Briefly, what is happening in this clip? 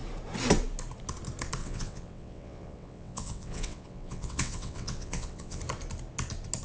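Typing on a computer keyboard: irregular quiet key clicks.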